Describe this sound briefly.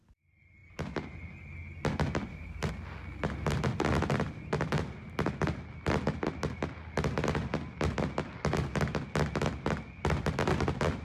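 Aerial fireworks display: a dense, continuous barrage of shell bursts and crackling bangs over a low rumble.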